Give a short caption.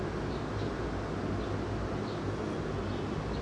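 Steady low rumble and hum of outdoor background noise, with faint short high chirps of small birds scattered through it.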